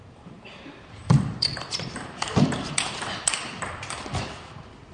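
Table tennis rally: the ball clicks in quick succession off the bats and the table, mixed with a few heavy low thuds.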